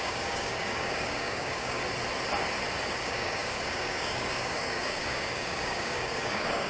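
TIG welding arc burning steadily on a 12-inch steel pipe as filler rod is hand-fed into the joint: an even hiss with a faint low hum underneath.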